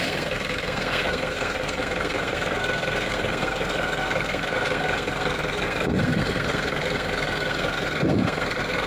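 Diesel truck engine idling steadily, with two short louder sounds about six and eight seconds in.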